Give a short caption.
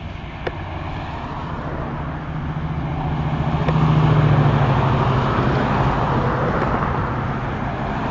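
Road traffic: cars passing one after another, each swelling and fading.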